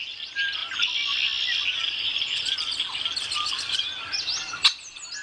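Many birds chirping and singing together, a dense run of quick chirps and trills, with one sharp click about four and a half seconds in.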